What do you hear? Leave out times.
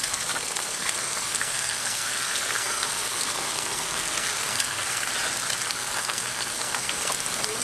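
Raw ground-meat burger patties and eggs sizzling on a hot flat-top griddle, a steady frying hiss.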